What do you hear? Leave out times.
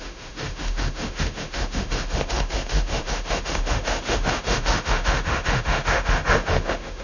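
Knife sawing back and forth through a soft white-bread sandwich filled with whipped cream.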